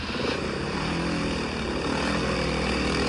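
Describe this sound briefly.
Adventure motorcycle engine revving as the bike ploughs through a flooded track crossing, with water splashing and spraying.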